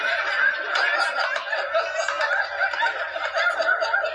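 A group of kids laughing, several voices at once, heard through a television's speaker.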